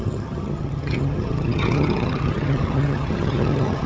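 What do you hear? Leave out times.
Road traffic heard from a moving bicycle: wind rushing on the microphone under the engines of passing motor vehicles.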